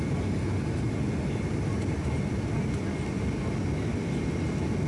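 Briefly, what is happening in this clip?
Steady cabin drone of an ATR 72's twin turboprop engines and propellers on approach, heard from inside the cabin: a loud, even low hum with a faint thin high tone above it.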